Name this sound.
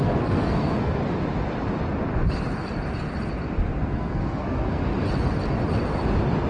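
fishing reel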